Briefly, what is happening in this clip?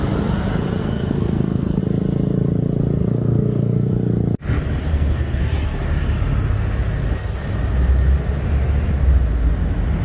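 Jet airliners on final approach passing low overhead, with loud, continuous engine noise and whining tones that fall in pitch as each goes by. First comes an Airbus A320.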